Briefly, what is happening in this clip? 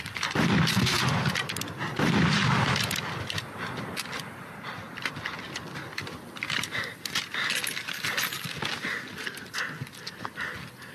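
Film soundtrack gunfire.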